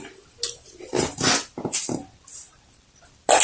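Handling noises as handbags are moved about: a few faint rustles and soft knocks, then one short, louder clatter near the end.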